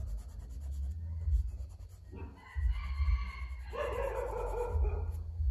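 Charcoal scratching on drawing paper, with a kitten mewing twice in the second half, the second mew longer and louder.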